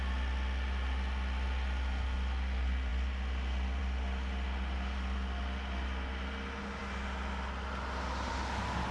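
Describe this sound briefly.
A vehicle engine running steadily with a deep hum.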